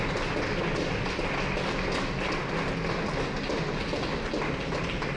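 Busy crowd noise in a hall: indistinct voices and scattered claps and taps over the steady whir of stationary exercise bikes being pedalled hard.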